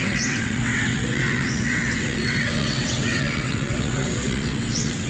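Crows cawing faintly in a loose repeated series, with a few brief high bird chirps.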